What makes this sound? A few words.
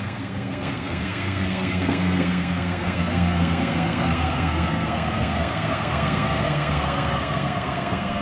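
electric train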